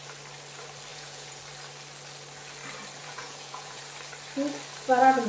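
Breaded chicken pieces frying in hot oil in a pan, a steady bubbling sizzle over a low steady hum. The sizzle is the meat's moisture still cooking out over low heat. A brief voice is heard near the end.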